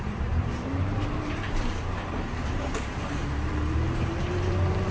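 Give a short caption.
A city bus driving, heard from inside the cabin: a steady low engine and road rumble.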